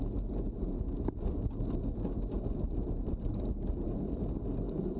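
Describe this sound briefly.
Steady rumble of wind buffeting an action-camera microphone and a dog-drawn rig's wheels rolling over a dirt forest track at about 30 km/h, with scattered small rattles and ticks.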